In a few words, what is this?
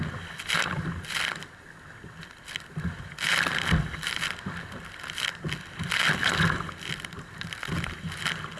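waves on kayak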